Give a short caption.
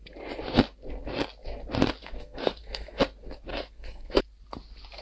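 Shaved ice being crunched and chewed in the mouth close to the microphone: a rapid run of crisp crunches, with a few short pauses between mouthfuls.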